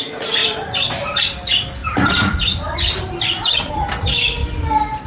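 A flock of budgerigars chattering with many short, high chirps and squawks. A sharp knock comes about one and a half seconds in, and a rough scrape just before the end as a wooden board is pushed across the concrete floor of the enclosure.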